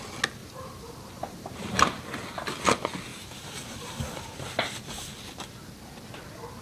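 A wooden craft stick stirring and scraping glue in a small plastic cup, with irregular light clicks and a few sharper taps and scrapes.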